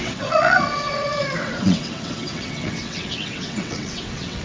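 An animal call, drawn out for about a second with a wavering, gliding pitch, followed by faint short bird chirps a couple of seconds later. There is a soft knock just before two seconds in.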